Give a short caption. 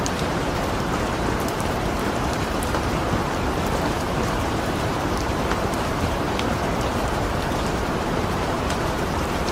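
Steady rain falling: an even hiss with many scattered individual drops ticking.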